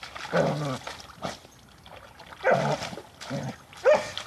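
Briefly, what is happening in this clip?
A border collie vocalising in bouts of whining, grumbling sounds while it wallows and splashes in a muddy pond, with short gaps between bouts.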